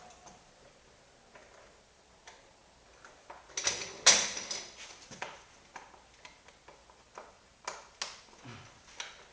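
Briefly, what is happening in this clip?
Office chair being worked on by hand: irregular knocks, clicks and scrapes of its plastic and metal parts.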